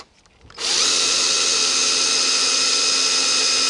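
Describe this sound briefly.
Power drill: two brief trigger pulls.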